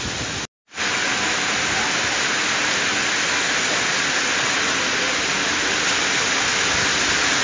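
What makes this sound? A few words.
rain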